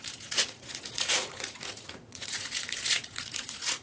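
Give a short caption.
Trading-card pack wrappers crinkling and tearing as packs of 2023 Panini Certified football cards are ripped open and handled, in irregular bursts of crackling.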